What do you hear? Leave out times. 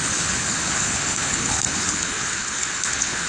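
Campfire of sticks and branches burning.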